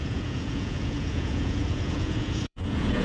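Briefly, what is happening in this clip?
Ashok Leyland bus's horn sounding in short blasts over the diesel engine and road noise in the cab.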